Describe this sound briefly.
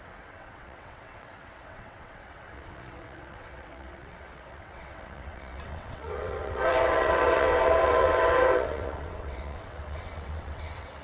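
Train horn sounding the long, long, short, long pattern of the grade-crossing warning as a diesel-hauled train approaches.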